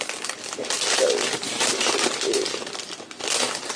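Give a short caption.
A Doritos crisp packet crinkling and rustling as it is handled and a hand digs in for chips.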